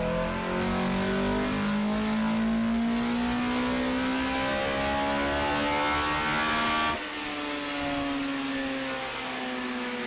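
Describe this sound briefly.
Toyota 4A-GE twin-cam four-cylinder with 52 mm individual throttle bodies and open velocity stacks, pulled at full throttle on a dyno with its revs climbing steadily.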